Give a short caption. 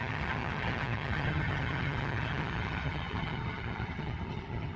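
WDP4B diesel-electric locomotive with a 16-cylinder EMD 710 two-stroke engine passing with a passenger train. A deep engine drone comes first.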